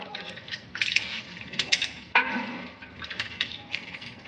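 Loose metal bolts, nuts and hand tools clinking and clicking as tiller parts are handled and fitted, at irregular intervals, with one sharper knock about two and a half seconds in.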